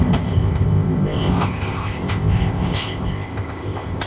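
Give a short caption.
Stockholm Tvärbanan tram running on its rails: a steady low rumble with a thin, constant whine.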